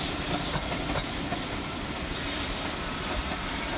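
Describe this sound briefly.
Double-headed steam train, L&YR locomotives 51456 and 52322 hauling a rake of coaches, running past, with the coach wheels clattering over the rail joints. The sound grows steadily fainter as the train draws away.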